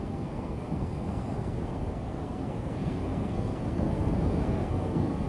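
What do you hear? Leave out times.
Wind rushing and buffeting over the camera microphone on a Honda CB500X motorcycle at steady road speed, with the bike's parallel-twin engine running underneath.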